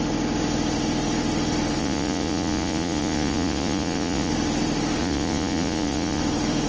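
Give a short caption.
Model traction steam engine running steadily on compressed air, its crank and connecting rod turning at an even pace, with the air compressors that feed it running alongside.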